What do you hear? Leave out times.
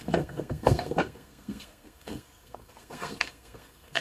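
A kitten scrabbling and batting at a small plastic stool on a hard floor.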